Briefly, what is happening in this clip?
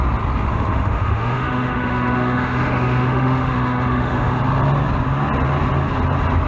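Snowmobile engine running steadily under throttle while riding through deep snow, its note shifting slightly up and down, over the rush of the machine moving through the snow.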